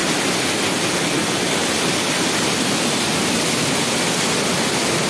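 Small waterfall cascading over rocks: a steady, even rush of falling water.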